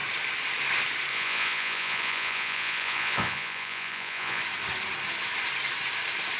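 Green beans sizzling in olive oil in a stainless steel pot, stirred with a plastic spatula as they are sautéed to wilt. There is one sharp knock about three and a half seconds in.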